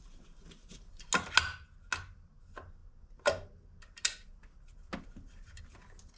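Scattered clicks and knocks as a distributor is wiggled and turned while being lowered into the engine, failing to drop into place because its shaft is not lining up with the oil pump shaft.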